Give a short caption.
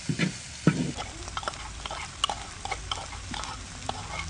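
Chopped greens sizzling as they fry in oil in a large black metal wok, with a metal ladle repeatedly scraping and clinking against the pan as they are stirred.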